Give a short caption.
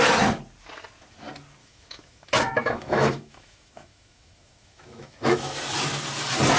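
Scraping and rubbing of a utensil on cookware as cooked food is handled.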